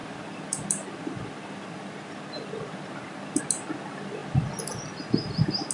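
Computer mouse button clicks, faint over near-silent room tone: four quick press-and-release double clicks. Between them come a few faint low knocks.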